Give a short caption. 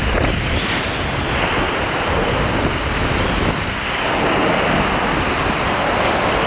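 Loud rushing whitewater of a river rapid heard from a kayak running it, with water and wind buffeting the camera microphone.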